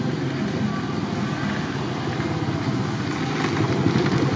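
A small engine idling steadily with an even, low pulsing rumble.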